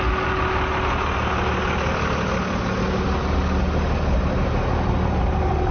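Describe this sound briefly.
Engine of a lowered 1970s Chevrolet square-body dually pickup running at low revs as it rolls slowly by, a steady low note.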